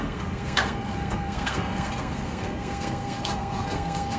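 Sharp knocks and clanks from the green steel-mesh animal cage being fixed in place, the loudest right at the start and another about a second in, with a few fainter ones later. Under them runs a steady background noise, and a thin steady tone comes in about a second in.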